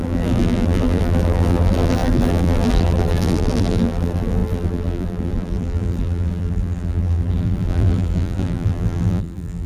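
Rumble of a passing vehicle that swells to its loudest about two to three seconds in, then fades and drops away sharply near the end.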